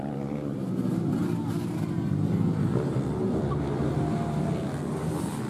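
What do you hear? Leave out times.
Several motocross bike engines running hard on a dirt race track, their pitch rising and falling as riders open and close the throttle.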